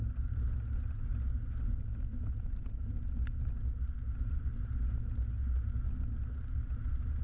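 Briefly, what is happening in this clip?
1984 Mercedes-Benz 190E 2.3-8V's four-cylinder engine driving hard across a grass rallycross course, heard from a camera on the outside of the door. Its note runs under a loud, steady low rumble, with a few single clicks.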